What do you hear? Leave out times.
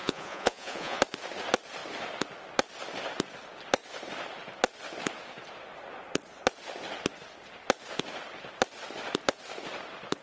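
Piromax PXC215 'Motion', a 100-shot 20 mm firework battery, firing.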